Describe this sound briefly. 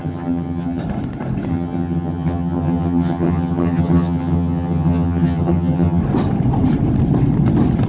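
Long freight train of loaded flatcars rolling past at close range: a steady rumble of steel wheels on rail with many sharp clacks as the wheels cross rail joints and switches.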